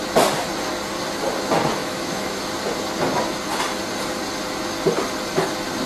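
Kitchen cupboard being rummaged through: several short clicks and knocks of doors and items being moved. Behind them runs the steady noise of a stand mixer whisking meringue buttercream.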